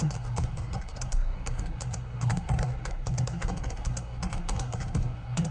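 Computer keyboard typing a sentence: a quick, uneven run of keystroke clicks, over a steady low hum.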